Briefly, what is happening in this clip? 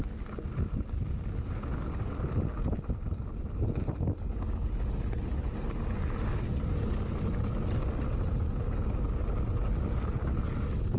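Mountain bike rolling fast downhill on a rough, rutted dirt road with loose stones: wind buffeting the microphone over tyre noise, with frequent knocks and rattles from the bike as it jolts over the bumps.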